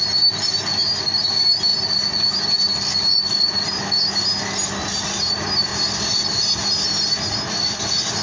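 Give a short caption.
Tracked bulldozer's engine running, with a steady high-pitched squeal over it the whole time.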